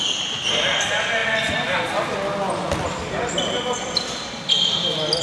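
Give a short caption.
A handball bouncing on a wooden sports-hall court, with repeated knocks, short high squeaks and players calling out during play.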